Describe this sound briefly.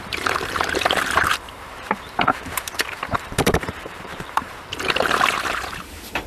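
Liquid being poured and splashing into a metal tray holding a rusty knife blade, in three spells, among scattered sharp clicks and knocks. It opens with a run of light clicks.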